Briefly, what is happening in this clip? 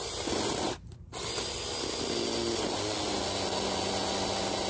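JPOWTECH 21-volt cordless mini chainsaw running as it cuts through a thick branch, its motor whine wavering up and down in pitch.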